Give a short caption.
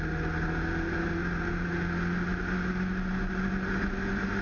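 Race car engine at full throttle, high in the rev range, heard from an open cockpit.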